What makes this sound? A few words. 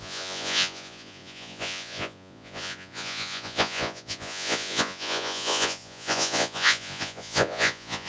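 packaging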